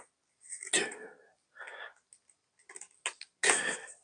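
Handling sounds of a USB charging cable being plugged into a rugged power bank and a tablet: a handful of separate clicks and knocks, the loudest about a second in and just before the end.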